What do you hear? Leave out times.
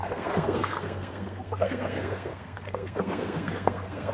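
Double-bladed kayak paddle strokes in calm water.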